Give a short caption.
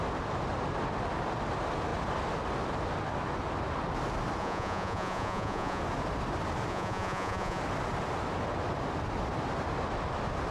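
Hurricane-force wind driving heavy rain and spray, a loud, steady rush of noise that never lets up.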